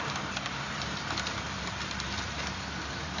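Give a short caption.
OO-scale model diesel locomotives running along the layout's track.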